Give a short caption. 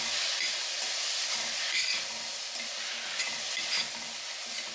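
Instant noodles with shredded cabbage and carrot sizzling in a hot steel pan as they are stir-fried, with frequent clicks and scrapes of the utensil against the pan.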